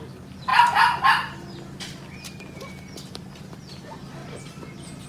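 A dog barks three times in quick succession about a second in, over a faint, steady low hum.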